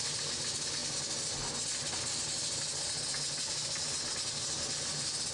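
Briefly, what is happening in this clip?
Steady commercial-kitchen hiss with a low hum underneath, from pots of pork broth on the boil and the kitchen's burners and equipment.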